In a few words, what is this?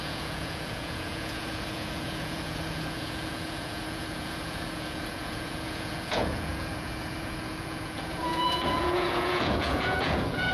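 tractor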